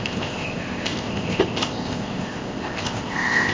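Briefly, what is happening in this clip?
Fingers working rice and mashed hilsa fish on a steel plate, with small clicks and soft chewing.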